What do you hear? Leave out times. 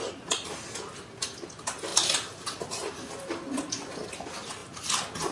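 Hands mixing watery soaked rice (panta bhat) on steel plates: wet squelching and splashing, with scattered clinks and scrapes of fingers and a spoon on the metal, and chewing.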